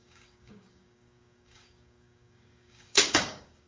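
A compound bow shot a little past three seconds in: a single sudden, loud snap as the string is released and the arrow flies, fading within about half a second.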